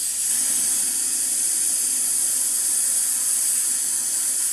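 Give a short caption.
Oxy-acetylene torch flame hissing steadily while brazing a copper line joint with 15% silver solder.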